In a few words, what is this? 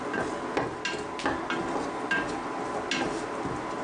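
stirring spoon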